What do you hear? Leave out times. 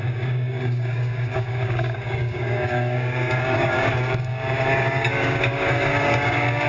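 BMW E36 325's M50 straight-six race engine heard from inside the cabin, running hard at high revs under load with its note climbing slowly.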